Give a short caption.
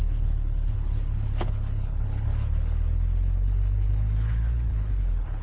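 Swapped-in 2.5-litre four-cylinder engine of a Mazda MX-5 NC running at a steady low drone, heard from inside the open cockpit.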